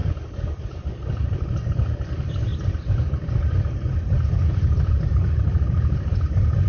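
Boat's motor running steadily at low speed, a low rumble with a faint engine tone above it.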